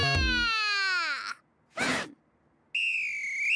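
A long falling wail that slides down in pitch over about a second and a half, a short whoosh about one and a half seconds in, then a coach's whistle blown in one blast of about a second near the end.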